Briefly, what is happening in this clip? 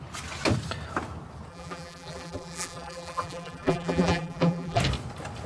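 Irregular knocks and clicks as a car radiator is pushed down into its mounting holes and its hose is handled.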